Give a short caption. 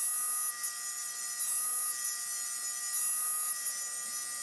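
Tool and cutter grinder running steadily while its cup wheel grinds the clearance on the teeth of a 28-tooth milling cutter.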